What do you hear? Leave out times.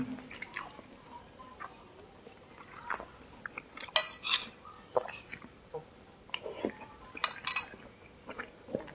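Close-up chewing and mouth sounds of a man eating rice with balado egg, tofu and fried battered tempeh, picked up by a clip-on microphone on his shirt, with scattered small clicks.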